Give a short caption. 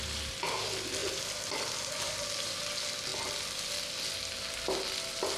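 Snow peas and chillies sizzling in hot oil in a wok as they are stir-fried, with a spatula scraping and knocking against the pan.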